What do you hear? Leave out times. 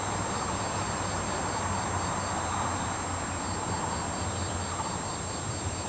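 Outdoor pond ambience.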